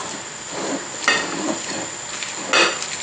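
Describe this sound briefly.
Metal fork chopping boiled eggs in a ceramic bowl.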